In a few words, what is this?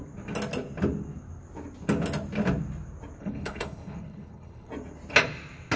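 ratchet wrench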